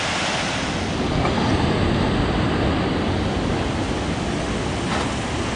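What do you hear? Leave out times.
Ocean waves breaking on a beach, with wind buffeting the microphone.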